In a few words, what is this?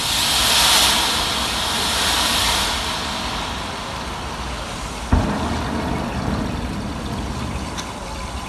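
burning matches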